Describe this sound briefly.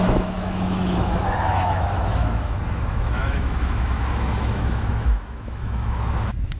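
Engine and road noise heard inside a moving vehicle's cabin, steady and low.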